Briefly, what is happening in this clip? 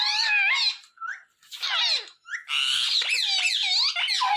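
Indian ringneck parakeet chattering: rapid, high, swooping calls and squawks with only brief pauses.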